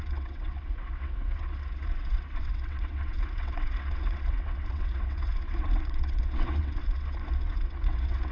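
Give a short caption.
Off-road vehicle driving along a dirt trail, heard from a camera mounted outside on its door: a steady low rumble of wind on the microphone with engine and tyre noise.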